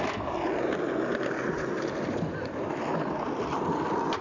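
Skateboard wheels rolling over asphalt and concrete, a steady gritty rumble, with a few sharp clicks near the end.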